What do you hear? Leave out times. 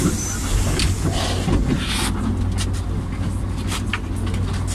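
Inside a Volvo Carrus N204 City bus: a steady low engine hum.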